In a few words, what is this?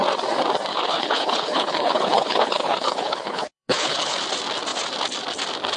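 jet airliner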